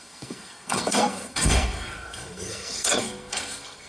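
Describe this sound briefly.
Steel door of a General Electric load center (breaker panel) being handled and swung open: a few sharp metallic clicks and clunks.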